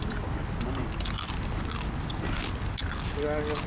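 Biting and chewing into crispy pata, deep-fried pork leg with crackling skin: a run of short, crisp crunches, with one sharper crunch about three seconds in.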